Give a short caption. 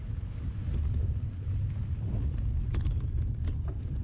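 Wind buffeting the microphone as a mountain bike rolls along dirt singletrack, with a steady low rumble under scattered sharp clicks and rattles from the bike over the rough trail.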